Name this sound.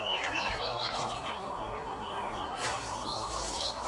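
bird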